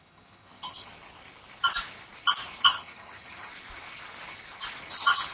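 Computer mouse clicking several times, some clicks in quick pairs or threes, with quiet gaps between.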